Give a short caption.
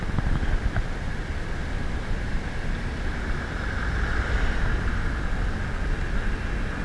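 A vehicle on the move: a steady engine and road rumble under heavy wind buffeting on the microphone.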